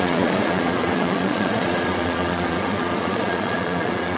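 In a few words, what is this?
passenger train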